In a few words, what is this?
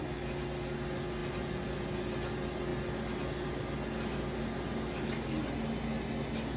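CNC lathe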